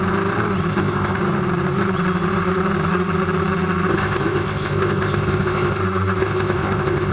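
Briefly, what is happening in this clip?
DJI Phantom 1 quadcopter's four motors and propellers running steadily, heard from the camera mounted on the drone: a constant whine whose pitch wavers slightly now and then as the motor speeds adjust.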